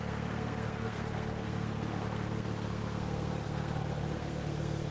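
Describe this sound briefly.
2023 Polaris Slingshot R's 2.0-litre four-cylinder engine idling steadily through its stock exhaust.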